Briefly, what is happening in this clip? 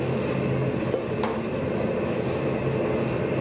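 A loud, steady mechanical drone with a low hum, running without a break.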